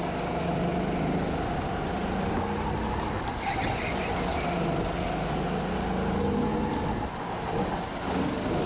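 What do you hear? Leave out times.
Go-kart running hard, heard from on board, its motor pitch rising and falling through the laps. There are short tyre squeals in the corners, about four of them.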